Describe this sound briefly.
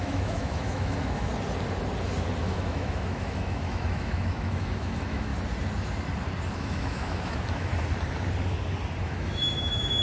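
Freight train rolling past with a steady rumble of railcars on the track.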